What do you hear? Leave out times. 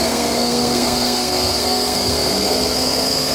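Harbor Freight angle grinder with a flap disc, running free on a speed controller at low speed: a steady high whine that climbs slowly in pitch and gets a little louder as the speed is turned up. It runs smoothly, without much vibration.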